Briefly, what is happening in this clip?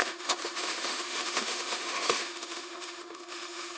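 Black plastic parcel wrap being slit with a knife and pulled back from the bubble wrap beneath: crinkling and rustling of plastic with sharp clicks and snaps.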